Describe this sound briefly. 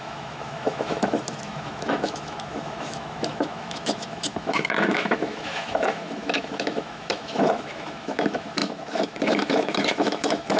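Small metal clicks, taps and scrapes as a thin steel rod packs cotton wool into the brass fuel chamber of a gasoline lighter, with handling of the brass parts. The clicks come irregularly throughout.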